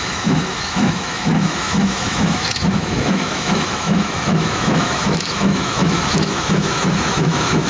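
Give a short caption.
GWR 1500 class pannier tank no.1501 pulling away with its train.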